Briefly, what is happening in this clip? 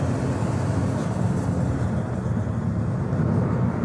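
Vehicle engine and road noise heard from inside the cabin while driving on a winding road: a steady low drone whose pitch shifts a couple of times, with occasional light clicks or rattles.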